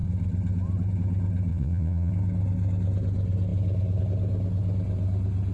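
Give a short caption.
The freshly rebuilt V8 of a 1977 GMC Sierra runs at a steady idle, kept going on fuel squirted into the carburetor from a spray bottle because fuel may not yet be reaching it from the tank.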